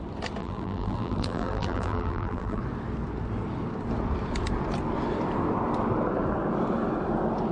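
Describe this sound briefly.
Cars passing on the road, heard from a moving bicycle with a low rumble of wind on the microphone.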